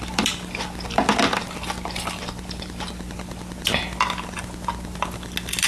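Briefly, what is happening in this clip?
Close-up eating sounds: scattered clicks and crackles of shellfish being picked apart by hand and food handled on a plate.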